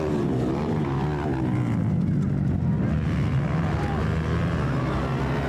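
Several 150cc-class trail motorcycle engines racing on a dirt track, revving up and down as the riders work the throttle, over a steady drone of bikes further off.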